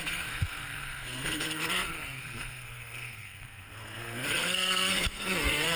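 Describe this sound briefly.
Dirt bike engine heard from a helmet-mounted camera, revving up and down as the rider works the throttle. Several times it drops back off the throttle.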